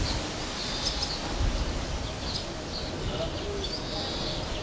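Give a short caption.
Barn swallows calling: short high chirps and twittering, with a few buzzy, rattling notes.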